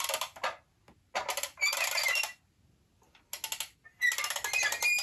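Small plastic toys being handled: four short bursts of clattering and rubbing, the later ones with faint squeaks.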